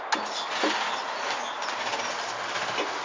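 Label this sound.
squirrel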